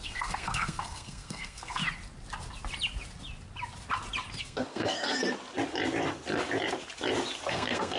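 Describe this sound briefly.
A run of different animal calls, cut one after another with abrupt changes between them.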